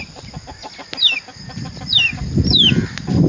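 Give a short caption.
Small birds give repeated short, falling chirps over a steady high-pitched insect drone.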